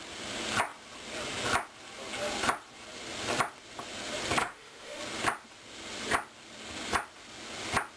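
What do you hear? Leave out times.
Chef's knife chopping bell peppers into strips on a wooden cutting board.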